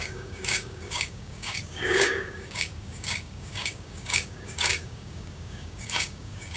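Hand-pump spray applicator on a bottle of Toppik hair fibres, squeezed again and again to puff fibres onto the scalp: a string of short, faint puffs, about two a second, with a short pause around five and a half seconds in.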